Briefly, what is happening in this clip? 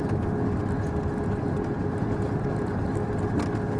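An armoured military vehicle's engine and drivetrain running steadily on the move, a low rumble with a constant whine held over it.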